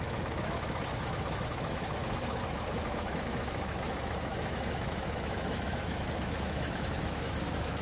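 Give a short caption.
Old tractor engines running steadily as tractors drive past.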